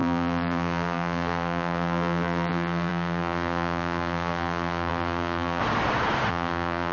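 A motor engine drones, its low hum creeping slightly up in pitch and dropping away about three seconds in, over a steady rumbling noise.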